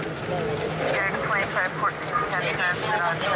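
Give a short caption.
Indistinct voices talking over a steady low hum of vehicle engines.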